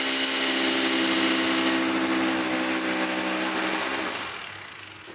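Electric angle grinder grinding on a steel frame, a steady whine with heavy hiss that fades out near the end.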